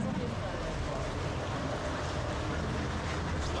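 Steady rushing and churning of water in a rapids-ride channel around a round raft boat, with faint voices in the background.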